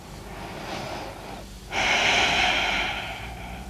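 A woman breathing audibly: a soft breath in, then a louder breath out starting about two seconds in and lasting about a second and a half.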